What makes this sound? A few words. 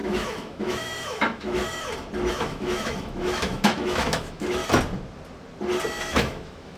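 car lift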